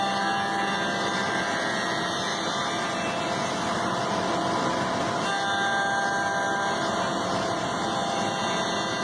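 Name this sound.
CNC machine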